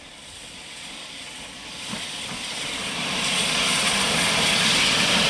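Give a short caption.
A steam locomotive hauling a passenger train draws near.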